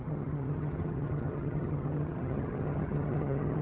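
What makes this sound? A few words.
car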